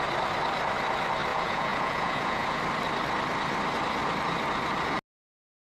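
A heavy bus running: a steady, even rushing noise that cuts off suddenly about a second before the end.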